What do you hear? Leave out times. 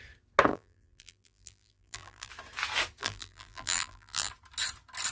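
Hand ratchet with a 7/16 socket clicking as it runs down bolts on a small lawnmower engine.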